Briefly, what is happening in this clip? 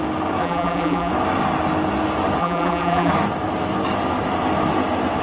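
Metal lathe drilling with a large twist drill fed from the tailstock into a spinning bar, roughing out metal quickly: steady machining noise.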